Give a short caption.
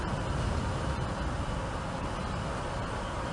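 Mercedes-Benz GenH2 hydrogen fuel-cell electric truck driving at speed.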